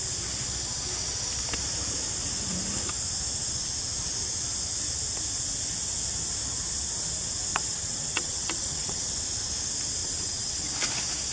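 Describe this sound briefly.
Steady, high-pitched insect chorus with a few faint clicks.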